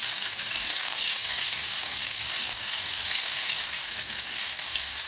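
Pieces of steelhead trout deep-frying in hot oil in a skillet: a steady sizzle.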